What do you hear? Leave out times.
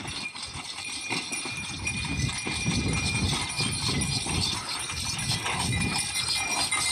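Pair of Ongole bulls pulling a wooden spoked-wheel bullock cart across a field.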